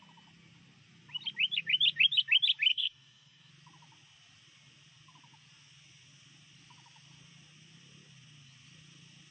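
Sooty-headed bulbul (kutilang) decoy bird giving a rapid run of about a dozen sharp rising chirps, lasting under two seconds, about a second in: a call to draw rival bulbuls.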